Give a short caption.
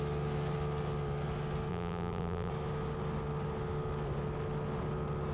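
Carburetted Vespa Sprint two-stroke engine with a 68 mm big-bore piston running hard at high revs, a steady loud note under full throttle.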